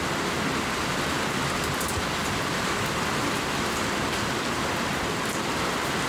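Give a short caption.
Steady rain ambience: an even hiss of falling rain, with a few faint drop ticks.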